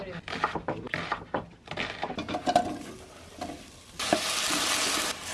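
A kitchen knife chops potatoes on a wooden cutting board, a run of sharp knocks. About three and a half seconds in, a loud sizzle starts suddenly as pork and potato pieces fry in a hot metal pot, then settles to a quieter steady sizzle.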